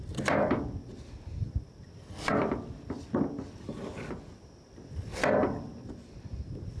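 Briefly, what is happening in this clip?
Kitchen knife slicing through carrot and striking a wooden cutting board.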